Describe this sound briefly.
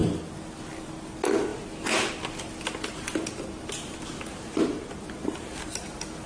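Hard plastic parts of a dental LED lamp clicking and knocking as they are handled and fitted together: irregular sharp clicks.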